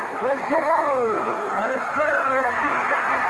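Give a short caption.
Hockey arena crowd cheering and shouting, many voices overlapping at a steady loud level.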